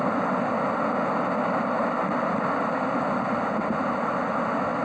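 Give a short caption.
Steady underwater rushing noise in a shallow rock pool, heard through a submerged camera, with a few scattered sharp clicks.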